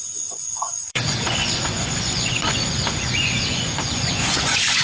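Chickens and other birds calling: many short chirping calls throughout, with a louder, harsh call near the end.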